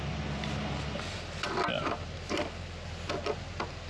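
About ten sharp, irregular clicks and taps of metal tools and fittings being handled while the pitless adapter is fitted and tightened.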